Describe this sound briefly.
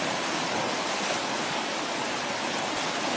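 Whitewater rapid rushing loudly and steadily, an unbroken roar of churning, foaming river water.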